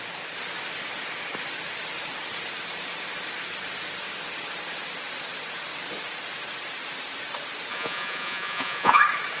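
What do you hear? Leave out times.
Metal lathe running with a boring bar cutting inside a spinning steel bore.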